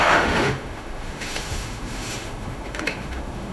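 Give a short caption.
Plastic and paper medical packaging handled by gloved hands.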